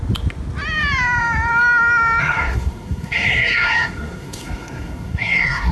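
Feral cat meowing three times: a long drawn-out meow of about two seconds, then two shorter meows that fall in pitch.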